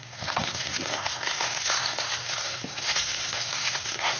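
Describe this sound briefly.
Plastic bubble wrap crinkling and crackling continuously as it is cut and pulled open by hand from around a heavy padlock.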